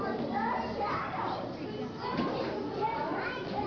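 Several children's voices talking and calling over one another at once, a busy, overlapping chatter of high voices.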